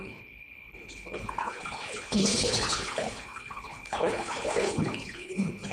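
Water running and splashing in a bathtub as a toddler's hair is wetted. It starts softly about half a second in and gets louder a second or so later.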